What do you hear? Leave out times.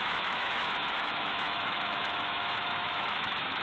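Fiat 126's air-cooled two-cylinder engine running steadily under load, loud inside the car's cabin, with road and tyre noise.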